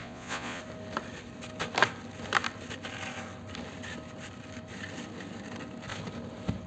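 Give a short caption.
Dry, grainy mug-moulded lumps crumbled between bare hands: irregular soft crunches and crackles as they break.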